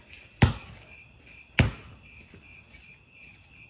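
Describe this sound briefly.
Crickets chirping in a steady pulsing chorus, with a basketball thumping on the pavement about a dozen times at irregular intervals. The thumps are the loudest sounds.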